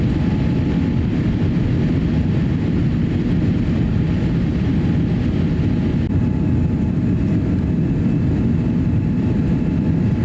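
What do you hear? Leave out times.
Steady cabin noise of a Boeing 787-8 climbing after takeoff: the low rumble of its GEnx engines and rushing air, heard from a window seat by the wing.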